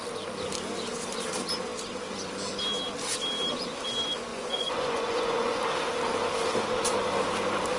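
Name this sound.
engine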